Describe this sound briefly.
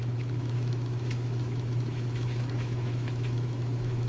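A steady low hum with faint rustles and a few small clicks, as the camera is handled and set in place.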